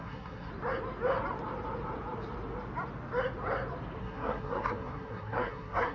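Street dogs barking: short barks, most of them in quick pairs, repeated every second or so.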